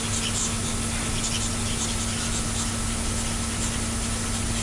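Pen stylus scratching and ticking lightly across a writing tablet as handwritten annotations are erased, over a steady low electrical hum.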